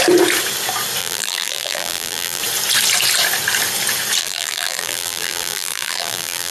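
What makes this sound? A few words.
sink tap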